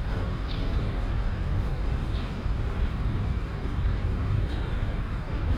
Surrounded by high-rise park, Bird calls
Taipei City, Taiwan